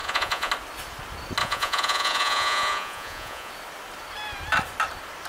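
A bird trilling: two quick bursts of rapid chirping, the second drawn out, then a few faint gliding whistles. Two sharp clicks near the end are the loudest sounds.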